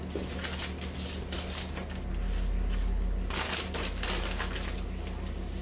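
Sheet of pattern paper being handled and unfolded: irregular rustling and crinkling, with a louder crackle about three and a half seconds in.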